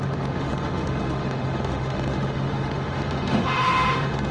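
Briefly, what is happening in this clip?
Steady low rumble in a parking lot.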